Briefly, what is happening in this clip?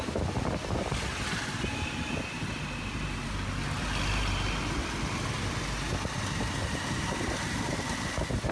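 Busy city traffic heard from a moving motorbike: a steady engine and wind rumble.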